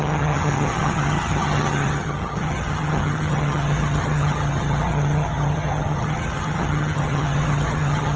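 Bob-Cat commercial mower's engine running steadily as the mower is driven, with a brief dip in level about two and a half seconds in.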